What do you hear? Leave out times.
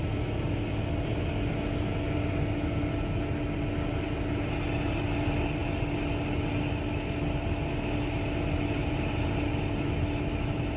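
Heavy diesel engines of earthmoving machines, a crawler bulldozer and a loader, running steadily at idle with an even, unchanging hum.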